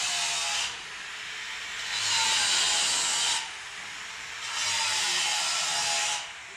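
A small pointed metal carving tool scraping into gypsum plaster in three long strokes, each a second or more, with a faint squeal as the point cuts the lines of a border design.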